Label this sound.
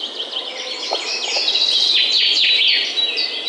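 bird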